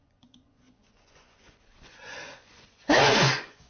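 A man sneezes once, very loudly, after a drawn-in breath; the sneeze comes from allergies.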